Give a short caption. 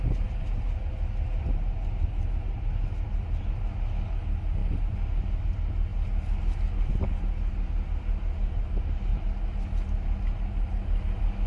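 Deep, steady rumble of the 260 m container ship OOCL Savannah under way as she passes close by, with wind buffeting the microphone.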